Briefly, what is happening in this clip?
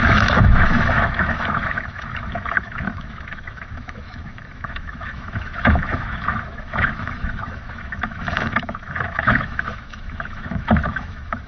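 Choppy open water slapping and splashing against the hull of a sea kayak.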